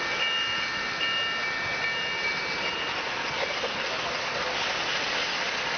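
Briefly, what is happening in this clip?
Three-rail O-scale model trains running on the layout track, a steady rolling clatter.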